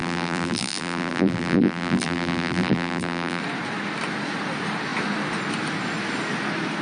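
Steady city traffic noise, tyres on a wet road below. A handful of short knocks and clicks come between about a half and two and a half seconds in.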